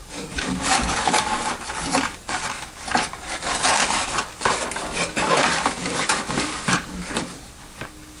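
Hands handling and shifting a foam model airplane on a workbench: irregular rubbing, scraping and light knocks of foam and plastic parts against the bench.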